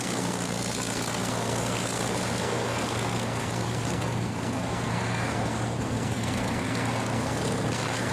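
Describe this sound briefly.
A P-51 Mustang's V-12 piston engine running at low taxi power, its propeller turning, in a steady drone.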